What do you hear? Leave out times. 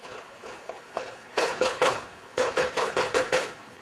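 A spatula stirring the onion and ginger-garlic base in a cooking pan, knocking and scraping against the pan in irregular clinks.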